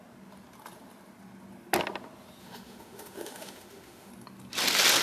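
Handling noise from a leather boot and its packaging: a sharp knock about one and a half seconds in, a few soft rustles, and a short paper rustle near the end.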